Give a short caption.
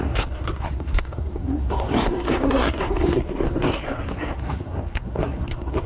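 Someone eating loudly close to the microphone.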